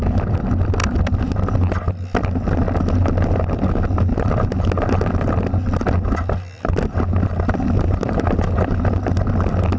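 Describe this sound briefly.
Mountain bike rolling down a dirt singletrack, heard through an action camera's microphone: a steady low wind rumble with many small knocks and rattles from the bumps.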